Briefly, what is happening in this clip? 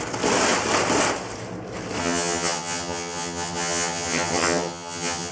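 Plastic mailer bag crinkling and rustling in repeated bursts as it is handled and opened and a hoodie is pulled out of it.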